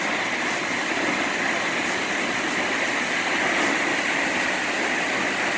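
Vernal Fall, a large waterfall, rushing steadily in an even, unbroken hiss.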